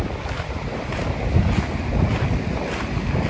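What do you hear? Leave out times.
Wind buffeting the microphone over the rush of surf breaking on rocks.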